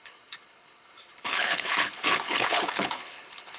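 Rustling and scraping of clothing and gear being handled close up, a burst of rubbing strokes that starts about halfway in and lasts under two seconds, after a couple of faint ticks.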